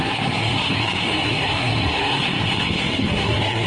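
Tractor engine running steadily under load, driving a groundnut thresher through its power take-off, with the thresher's drum churning in a continuous even drone.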